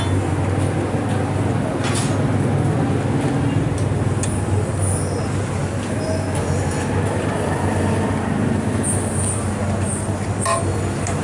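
Steady rumble of vehicle traffic, with a couple of small metallic clicks as a washer and nut are fitted onto a motorcycle footrest bolt.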